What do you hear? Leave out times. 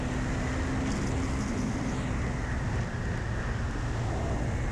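KTM Duke 390's single-cylinder engine running at road speed, buried in loud wind rush on the microphone. The engine note holds fairly steady, shifting only a little in pitch.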